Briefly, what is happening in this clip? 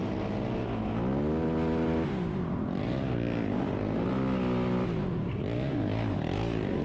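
A 450-class sport quad's single-cylinder four-stroke engine racing, heard on board, its pitch climbing as it speeds up and dropping back as it backs off, over and over lap after lap.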